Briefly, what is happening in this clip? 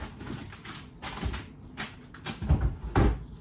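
Kitchen handling sounds: scattered knocks and clicks as a refrigerator is opened and food containers are taken out and set on the counter.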